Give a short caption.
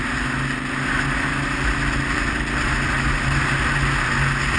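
Wind rushing over the microphone of a camera mounted on a moving motorcycle, with the bike's engine running underneath.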